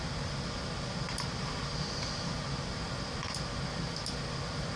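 A handful of sharp computer clicks, a pair a little over a second in and a few more later, over a steady low room hum.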